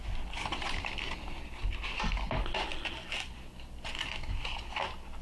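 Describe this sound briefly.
Small plastic dropper bottles from a Vallejo paint set and their cardboard box and paper leaflet being handled on a table: irregular clicks and knocks as bottles are set down, with crinkling and rustling of the packaging.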